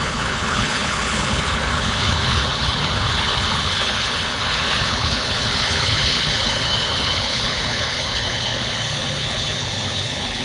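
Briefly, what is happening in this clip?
Airbus A330-300's Rolls-Royce Trent 700 jet engines running at taxi thrust as the airliner taxis past: a steady jet whine and rumble.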